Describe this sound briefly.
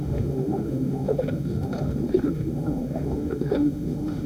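Small waves lapping and washing against shoreline rocks, a soft steady wash that swells up now and then.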